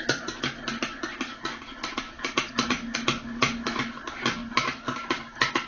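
Metal teaspoon stirring a drink in a ceramic mug, clinking against the sides in a quick, even run of about four or five light clinks a second.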